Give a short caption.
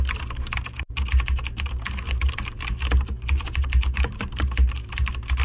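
Computer keyboard typing: a rapid, continuous run of keystrokes over a steady low hum.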